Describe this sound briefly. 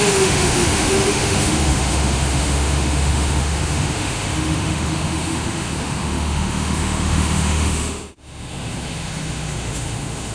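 Coach bus engine pulling up a steep wet grade and passing close by.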